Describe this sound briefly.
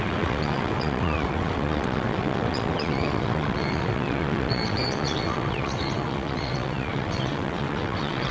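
Small birds chirping and calling, with many short high notes and quick downward-sweeping chirps scattered throughout, over a steady rushing background.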